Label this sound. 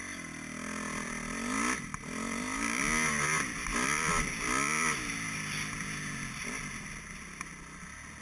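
motorcycle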